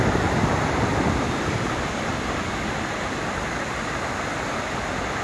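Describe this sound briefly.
Large fountain's water jets falling and splashing into the basin, a steady rushing hiss.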